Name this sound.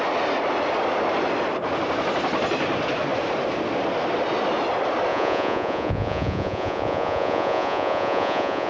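freight train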